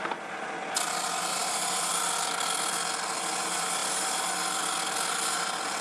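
Stationary drum sander running with a steady motor hum; about a second in, the corner of an oak board is pressed against the spinning sanding drum, adding a loud even sanding hiss that stops shortly before the end as the wood is rounded off.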